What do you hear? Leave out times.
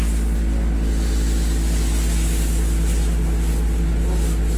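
Steady low drone of a running window-type air conditioner.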